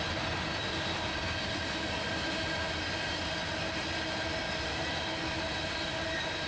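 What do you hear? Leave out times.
Loaded coal hopper cars rolling past on the rails: a steady, unbroken rumble and clatter of steel wheels on track, with steady ringing tones over it.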